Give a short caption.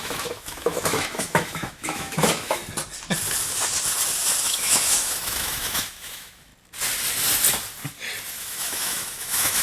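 Thin plastic bag crinkling and rustling in irregular bursts as a ferret burrows and thrashes underneath it.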